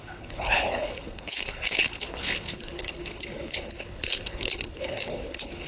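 Via ferrata carabiners and lanyard gear clinking against each other and the steel safety cable as the climber moves along it. The clicks are sharp and irregular and come in a busy run from about a second in.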